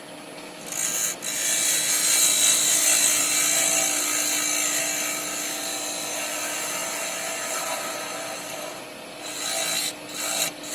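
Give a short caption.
A turning tool cutting a black walnut bowl blank spinning on a wood lathe.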